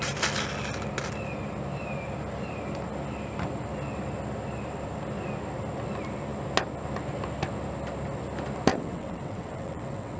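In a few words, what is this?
cordless drill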